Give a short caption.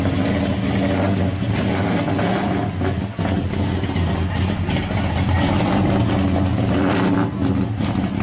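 1955 Chevrolet gasser's engine running loudly with a deep, steady exhaust rumble as the car rolls slowly past.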